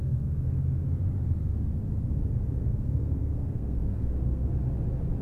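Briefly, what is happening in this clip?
A car driving.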